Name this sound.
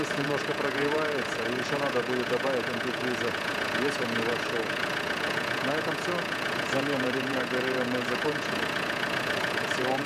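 diesel engine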